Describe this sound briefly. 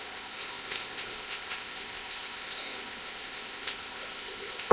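Diced onions dropping into hot vegetable oil in a nonstick frying pan and sizzling. The sizzle starts suddenly and slowly eases off as the onions fry. A wooden spatula stirs them, with scattered knocks against the pan.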